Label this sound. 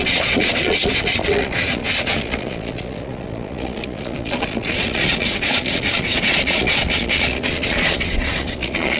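metal scrubbing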